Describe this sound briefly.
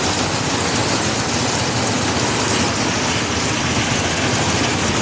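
Rice harvester running steadily: a loud, even mechanical noise with no clear pitch.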